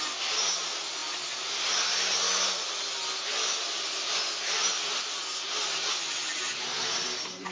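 Angle grinder with an abrasive disc grinding into square steel tubing: a steady gritty hiss with a faint whine that rises and falls as the disc bites. The sound drops away briefly near the end.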